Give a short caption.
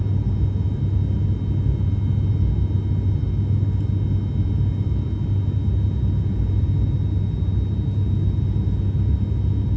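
Cabin noise of an ATR 72-600 turboprop in flight: its propellers and Pratt & Whitney PW127 engines make a loud, steady, deep drone with a faint even whine above it.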